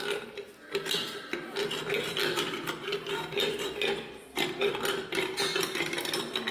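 Equine dental hand rasp (float) scraping back and forth over a horse's cheek teeth in a run of uneven strokes. This is the hand finishing that files down overlong teeth and their sharp edges.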